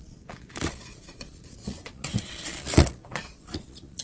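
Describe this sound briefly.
Scattered clicks, taps and knocks of a microphone in a plastic-and-metal spider shock mount being handled and fitted onto a stand.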